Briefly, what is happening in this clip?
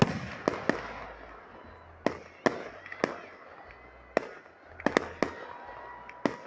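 Fireworks display.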